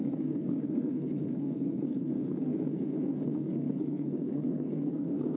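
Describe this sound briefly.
Vehicle engines running, heard as a loud, steady rumble on an old film soundtrack.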